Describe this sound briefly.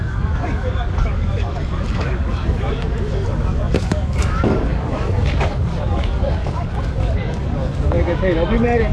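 Indistinct voices of players and onlookers talking and calling out on a baseball field, over a steady low rumble.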